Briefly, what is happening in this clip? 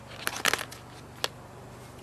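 Hands handling a cardboard phone box and its inner packaging.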